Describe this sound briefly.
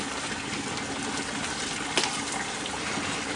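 Water being scooped from a plastic bucket with a dipper and splashed and poured over a pug as it is bathed, with hands scrubbing the wet coat.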